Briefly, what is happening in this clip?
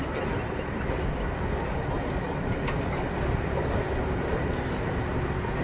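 Passenger coaches of the Millat Express rolling past close by: a steady rumble of steel wheels on the rails, with scattered short clicks.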